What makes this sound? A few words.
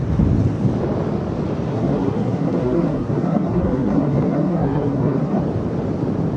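boat wind noise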